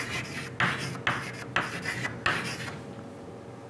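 Chalk writing on a blackboard: about five sharp taps with faint scratching between them as letters are written, stopping about two and a half seconds in.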